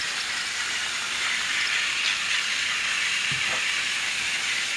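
Battery-powered TrackMaster toy trains running on plastic track: a steady whirring hiss of their small motors and gears, swelling slightly about two seconds in as a train passes closer.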